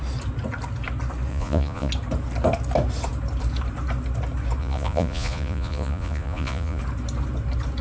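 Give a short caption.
Shih Tzus eating dry kibble from bowls: irregular sharp clicks and crunches of kibble against the bowls, over a low steady hum.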